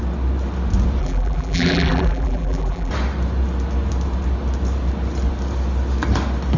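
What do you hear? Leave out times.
Handling sounds of seasoning fish fillets by hand in a stainless steel bowl: spice bottles being capped and shaken.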